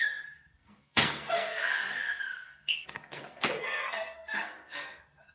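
One loud, sharp smack about a second in, followed by excited yelling and laughter in a small tiled room.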